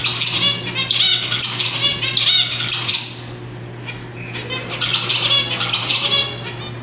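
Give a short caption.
A group of zebra finches calling.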